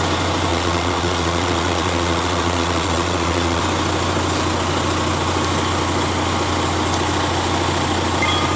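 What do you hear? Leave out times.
A motor vehicle engine idling.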